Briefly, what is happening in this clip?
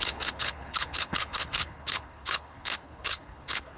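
Distant rumble of the demolition blast dying away.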